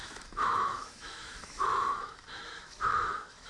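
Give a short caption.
Mountain biker breathing hard from exertion.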